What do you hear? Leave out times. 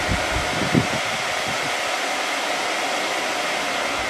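Dyson tower air purifier fan blowing steadily.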